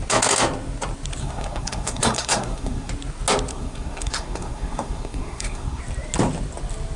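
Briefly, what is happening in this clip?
Program selector knob of a Zanussi FL522-CN washing machine being turned, clicking sharply through its detent positions in a series of separate clicks.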